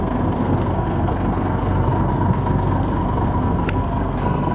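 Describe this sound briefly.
A boat's engine idling steadily, a constant low hum with a faint steady whine over it.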